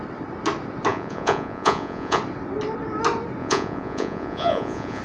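A brush tapped repeatedly against a wooden headboard: a run of about ten short, sharp taps, roughly three a second. About four and a half seconds in there is a brief high vocal sound that slides down in pitch.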